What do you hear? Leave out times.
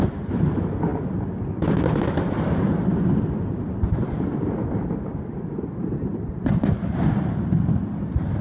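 Aerial fireworks bursting.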